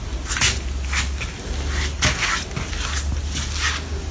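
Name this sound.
handling noise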